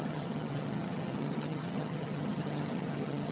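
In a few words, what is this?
airplane cockpit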